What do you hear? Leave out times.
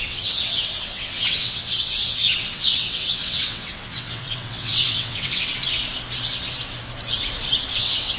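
Woodland birdsong: several small birds chirping and singing continuously, with a faint steady low hum underneath.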